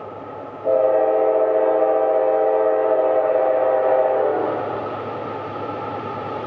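CSX diesel freight locomotive's air horn sounding one long blast of several notes together, lasting about three and a half seconds, over the steady running of the locomotive's engine as the train approaches.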